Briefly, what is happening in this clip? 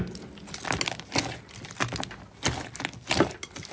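Hands kneading and squeezing thick slime in a glass bowl.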